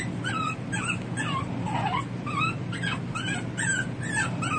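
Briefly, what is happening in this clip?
Young puppy whimpering and crying.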